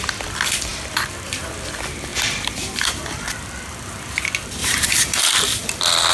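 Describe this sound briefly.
Scattered clicks and knocks as a Makita 12V cordless drill is handled.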